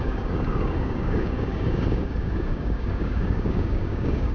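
Honda Africa Twin CRF1000L's parallel-twin engine running at a steady cruise along a gravel road, with wind buffeting the microphone.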